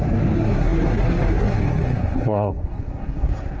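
Honda CBR150R's single-cylinder four-stroke engine revving up hard under acceleration, its pitch climbing for about two seconds and then falling away.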